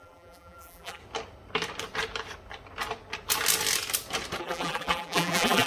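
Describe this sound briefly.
Plastic zip-top bag crinkling and rustling as it is handled and shaken to coat meat in flour.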